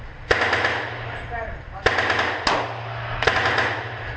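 Handgun fired four times at an uneven pace, each sharp report followed by echo off the range walls, over a steady low hum.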